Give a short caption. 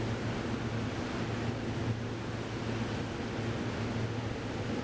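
SEPTA Regional Rail electric trains: a steady electrical hum of several low tones over a rumble, as one train pulls out along the platform.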